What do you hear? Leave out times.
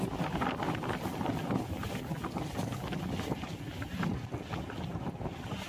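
Suburban electric multiple-unit (EMU) train running along the line, heard from an open doorway: steady wheel-on-rail rumble with scattered clicks, and wind buffeting the microphone.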